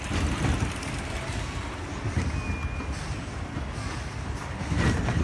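Roller coaster car running along its steel track: a loud, steady rumble with occasional knocks.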